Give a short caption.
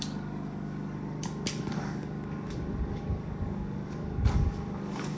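Scattered light clicks and knocks of parts being handled around an open car hood.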